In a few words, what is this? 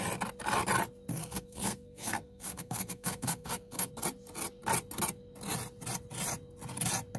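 frost scraping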